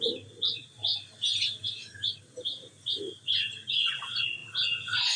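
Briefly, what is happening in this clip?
Small birds chirping over and over.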